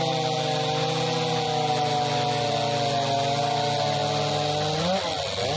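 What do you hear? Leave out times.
Two STIHL chainsaws running at high revs while cutting through logs, one with a conventional chain and one with a STIHL Picco Duro hard-metal chain: a steady engine whine over the rasp of the chains in the wood.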